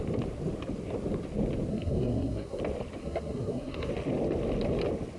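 Wind rumbling on the microphone and water slapping against a small boat's hull, with scattered light knocks and clicks.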